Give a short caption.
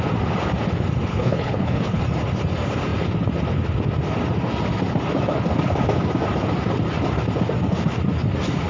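Passenger train running at speed, heard from on board: a steady rumble and rattle of steel wheels on the rails, with an occasional clack.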